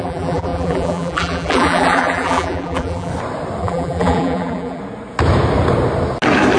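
Skateboard wheels rolling over a concrete bowl, a rushing rumble that swells and fades as the board carves the walls, with several sharp clacks from the board and trucks.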